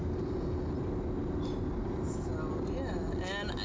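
Steady road and engine noise inside a moving car's cabin, a low rumble with a constant hum through it; a voice comes in near the end.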